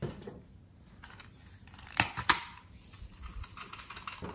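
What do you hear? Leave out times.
Plastic clay piping bags and cups handled and squeezed over a glass dish of slime: a dozen or so irregular crinkles, clicks and taps.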